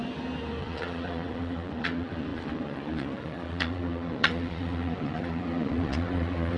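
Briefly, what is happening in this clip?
Steady low machinery hum on a construction site.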